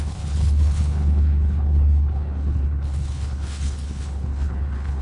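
Thin plastic bag crinkling and rustling in two bouts as hands work it, about a second long at the start and again past the middle, over a steady low rumble.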